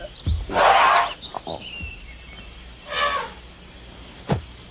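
Wild animal cries over jungle ambience. The loudest is a harsh, noisy cry about a second in. Another cry comes about three seconds in, then a short sharp call near the end, with a few brief bird-like chirps in between.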